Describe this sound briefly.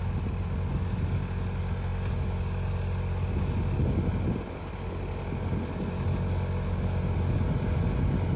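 Swaraj tractor's diesel engine running steadily under load, driving a thresher through the PTO while mung bean plants are fed in, with the thresher drum whirring.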